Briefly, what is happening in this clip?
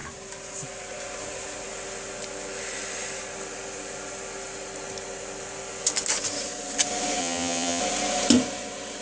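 Milk vending machine humming steadily, with a few sharp clicks and knocks as its glass door is opened and the glass milk bottle is taken off the filling nozzle.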